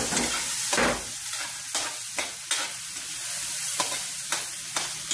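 Oil sizzling in an aluminium wok as onion, garlic and ginger sauté, with a metal spoon clinking and scraping against the wok a dozen or so times as the mixture is stirred; the loudest scrape comes about a second in.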